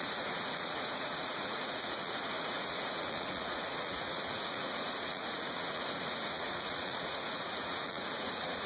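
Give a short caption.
Waterfall in heavy flow after heavy rain.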